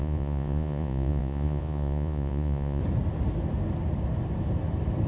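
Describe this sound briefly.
Inside a semi-truck's cab at highway cruising speed: the steady low drone of the diesel engine with tyre and road noise, unchanging throughout.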